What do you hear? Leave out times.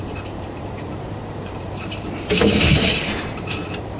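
Small clicks and taps of hands working frame wire on a wooden Dadant beehive frame.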